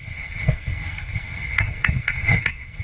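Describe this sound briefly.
Skis sliding and scraping over packed snow as a skier shuffles forward in a lift line, with many sharp, irregular clicks from ski poles and skis knocking together. A low wind rumble sits on the microphone underneath.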